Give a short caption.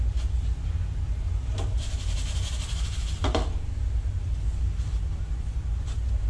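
A steady low rumble throughout.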